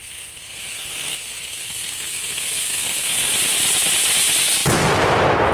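Ground firework fountain spraying sparks with a high hiss that builds steadily louder; about four and a half seconds in it suddenly turns into a deeper, rougher rush as sparks are thrown into the air, then fades.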